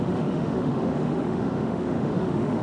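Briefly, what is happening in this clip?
Steady airliner cabin noise from a window seat over the wing of an Airbus A330-223 on approach: the drone of its Pratt & Whitney PW4000 turbofan engines blended with the rush of air past the fuselage.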